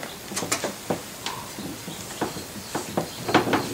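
Scattered light clicks and ticks of metal parts being handled while a driveshaft U-joint and its retaining clips are worked on, with a few slightly louder clicks near the end.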